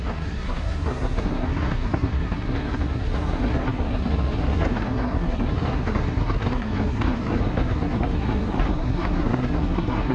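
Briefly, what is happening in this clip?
Wind buffeting the microphone over the BMW R1150 GS Adventure's boxer twin engine running steadily as the motorcycle rides along.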